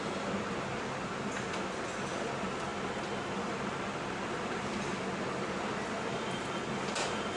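Steady, even hiss with a low hum as spinach puree cooks in a pan on the stove. One short knock near the end, from the wooden spatula against the pan.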